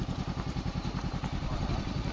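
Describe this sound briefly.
Motorcycle engine running steadily, its even firing pulses unchanged throughout.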